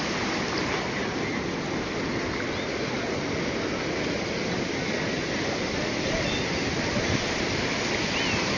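Sea surf breaking and washing over the shallows in a steady, unbroken rush, with faint distant voices now and then.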